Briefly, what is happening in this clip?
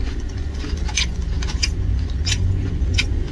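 A person chewing and crunching crunchy food with their mouth close to the microphone, many short sharp crunches scattered through the chewing. A steady low hum from the car cabin runs underneath.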